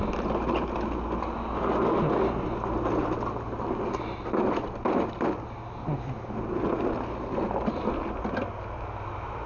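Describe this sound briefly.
Rustling and knocking from things being handled.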